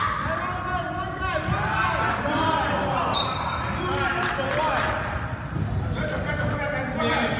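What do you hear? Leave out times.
Futsal ball being kicked and bouncing on a hard gym floor, sharp knocks scattered through, with children's and adults' voices calling out and echoing around the gymnasium.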